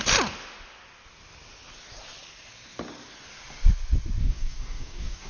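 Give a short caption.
Socket ratchet undoing the engine mount bolts: bursts of rapid, even ratchet clicking, with scraping and knocking of the tool and bolts in between and quieter gaps.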